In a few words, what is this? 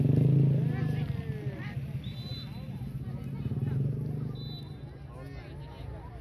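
engine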